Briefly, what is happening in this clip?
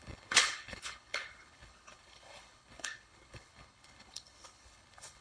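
Large floor jigsaw puzzle pieces being picked up, slid and set down on a wooden floor: scattered soft taps and rustles.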